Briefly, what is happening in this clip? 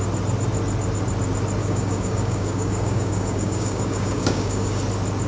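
A steady high-pitched trill of night insects over a low hum, broken by a handful of sharp clicks.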